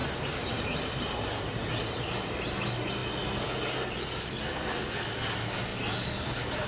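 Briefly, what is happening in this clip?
Yokomo Drift Type C RC drift car sliding around on a tiled floor, its hard drift tyres scrubbing and clattering steadily over the tiles.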